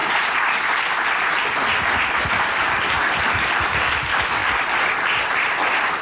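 Applause from a small audience of a few dozen people, a steady, even patter of many hands clapping.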